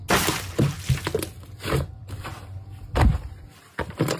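White slime being squeezed and stretched by hand, giving a series of sticky clicks and pops with short gaps between them. The loudest pop comes under half a second in.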